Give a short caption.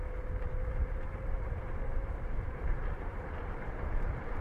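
Electric scooter riding along a city street: a steady whine from its electric motor, drifting slightly in pitch with speed, over tyre and road rumble and wind buffeting the microphone.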